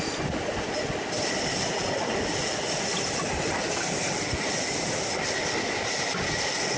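Wood lathe running steadily, with a faint high whine and a few light knocks.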